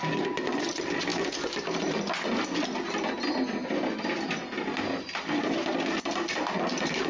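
Wire Fox Terrier playing on a wooden deck: a dense run of clicks and scrabbling from its claws on the boards over a steady mid-pitched noise that breaks off briefly every second or two.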